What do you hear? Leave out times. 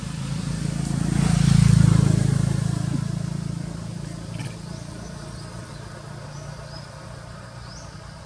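A motor vehicle passes on the road.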